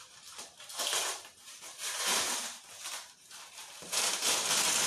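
Rustling and crinkling of a sanitary pad being pulled open by hand, its thin plastic backing and paper layers rustling in several short bursts, then a longer stretch near the end.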